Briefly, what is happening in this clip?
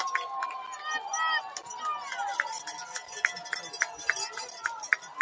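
Football stadium crowd and sideline voices calling out.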